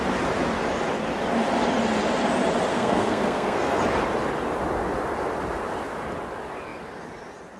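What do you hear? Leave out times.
A steady wash of rushing noise, like ocean surf, with gentle surges.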